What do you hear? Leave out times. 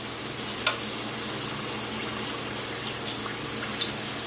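Canola oil at about 375°F sizzling steadily around wonton-wrapped rolls as they deep-fry in an enamelled pot.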